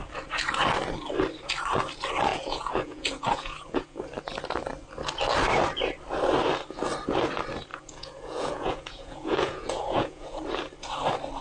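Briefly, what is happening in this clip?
A person biting into and chewing mouthfuls of fluffy pink shaved ice: a dense run of crisp crunches.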